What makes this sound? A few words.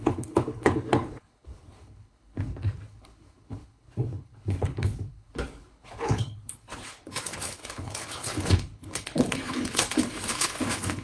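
plastic packaging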